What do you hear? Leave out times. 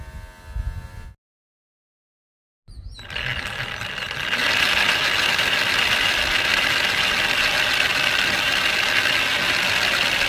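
775 DC motor spinning the gear train of a homemade radial-style engine model, running with a steady whir.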